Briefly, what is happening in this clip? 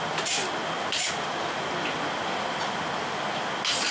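Electric motor drive of a Carson Goldhofer STN-L3 model trailer's loading ramps.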